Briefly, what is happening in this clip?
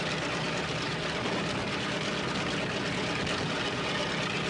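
Left Shvetsov ASh-82T twin-row radial piston engine of an Ilyushin Il-14T running steadily on a ground run, holding an even speed with no revving up or down.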